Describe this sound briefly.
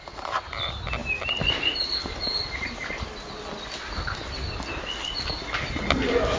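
Small birds chirping in short high notes, with footsteps and handling noise on the walkway.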